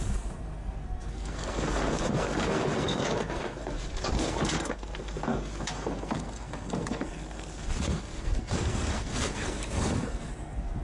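Flattened cardboard and empty plastic bottles being handled in a ute tray: scraping and crinkling with many sharp clicks and knocks, and a dense rustle between about one and four seconds in.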